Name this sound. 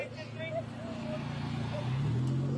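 vehicle engine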